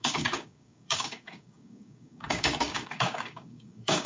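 Computer keyboard typing: quick runs of keystrokes in three bursts separated by short pauses, as short lines of code are keyed in.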